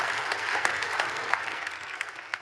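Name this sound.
audience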